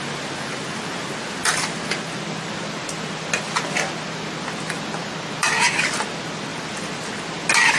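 Stir-frying water spinach in a steel wok: short metal clacks and scrapes of the spatula against the wok, in four brief clusters about two seconds apart, over a faint steady hum.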